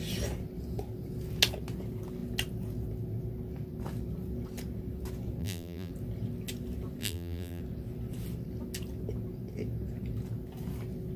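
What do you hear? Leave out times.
A person chewing and biting into beef balls, with scattered soft clicks over a steady low hum.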